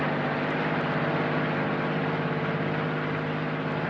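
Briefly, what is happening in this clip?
Single-engine propeller light aircraft in flight, its engine giving a steady drone.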